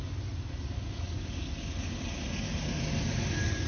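Two Amtrak GE Genesis diesel locomotives approaching and running alongside, their engines' deep rumble growing steadily louder. A faint high steady tone joins near the end.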